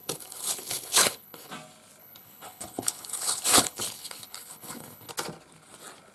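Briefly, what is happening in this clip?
Thin paper facing being peeled and torn off corrugated cardboard in short, irregular rips, laying bare the ribs beneath.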